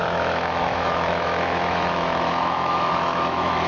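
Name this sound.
leaf blower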